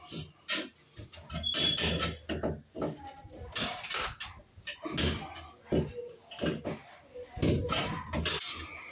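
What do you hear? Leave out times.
Irregular clicks, taps and rattles of hands and a screwdriver working the wires and parts of a sheet-metal fluorescent light fixture.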